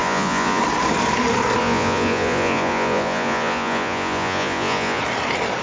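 Standard Gauge tinplate toy train running past on three-rail tinplate track: the steady rattle of its wheels on the rails and the hum of its electric motor.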